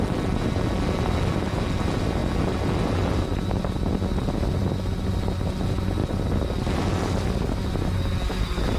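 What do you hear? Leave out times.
3DR Solo quadcopter's motors and propellers running steadily as it descends to land, heard from its onboard camera as a loud drone with a few held tones.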